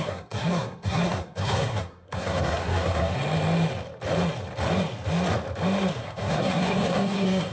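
Electric mini chopper, a hand-blender motor on a chopper bowl, pulsing as it chops basil, walnuts and olive oil into pesto. About four quick pulses, then longer runs, the motor's pitch rising and falling as it speeds up and slows. It stops shortly before the end.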